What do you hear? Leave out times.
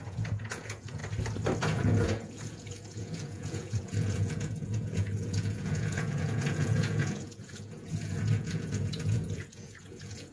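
A steady rush like water running from a kitchen tap.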